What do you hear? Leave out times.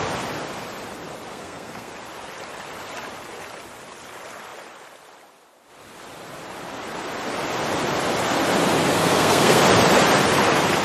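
Sea water rushing and washing, swelling and fading in long surges.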